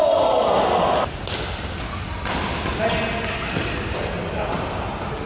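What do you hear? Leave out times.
Badminton rackets striking the shuttlecock in doubles rallies: many sharp hits scattered through the play, with players' voices echoing in a large sports hall.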